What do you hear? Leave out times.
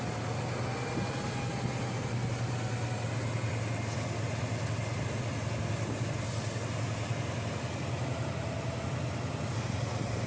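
Diesel engine of an eight-wheeled off-road expedition truck running steadily as the truck crawls over rough, broken ground. There is a low drone with a wavering whine above it, and a few short hisses.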